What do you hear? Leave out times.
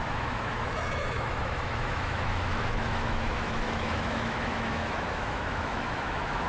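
Steady city traffic noise: the even hiss and low rumble of passing road vehicles.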